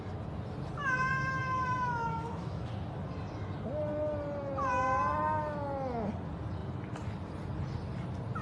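Domestic cat meowing: three long, drawn-out meows, each lasting a second or two. The second slides down in pitch at its end, and the third begins near the end.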